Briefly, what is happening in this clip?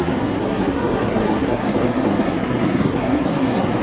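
Large ocean waves breaking: a steady, even rush of surf noise.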